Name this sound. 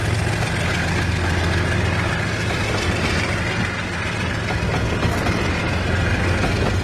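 freight train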